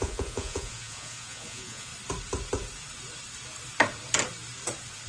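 Metal ladle stirring soup in a stainless steel pot, knocking against the pot about six times a second for the first second, then three slower strokes. Around four seconds in, two or three sharp metal clanks follow, the loudest sounds here.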